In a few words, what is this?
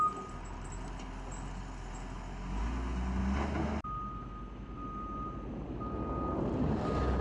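reversing alarm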